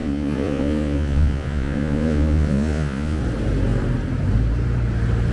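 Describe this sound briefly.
Street traffic: motorcycle and car engines running close by.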